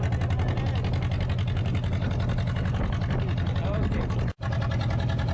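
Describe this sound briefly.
A boat's engine running steadily with a constant low hum.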